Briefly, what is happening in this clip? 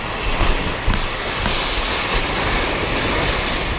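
Wind on the microphone over waves washing against shore rocks, with a spinning reel being cranked during a fight with a hooked fish and a few sharp clicks.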